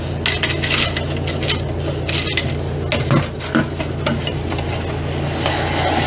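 A metal spoon tapping and scraping against thin plastic cups, with a few sharp knocks, as potassium hydroxide lye is knocked off it and stirred into hot glycerin and water. Near the end a soft, rising hiss as the hot lye solution bubbles up.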